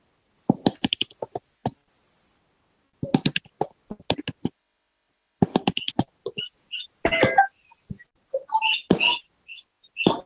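Felt-tip marker drawing on paper: faint clusters of quick taps and short scratches as lines and dashes are drawn, with pauses between the clusters.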